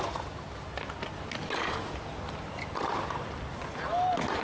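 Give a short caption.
Tennis rally.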